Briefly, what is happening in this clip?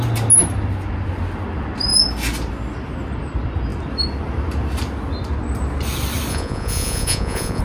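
Trials bike hopping and landing on wooden pallets: a few sharp knocks and creaks.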